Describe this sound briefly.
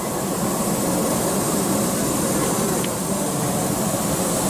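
Steady hiss of steam escaping from a standing ČSD class 475.1 steam locomotive.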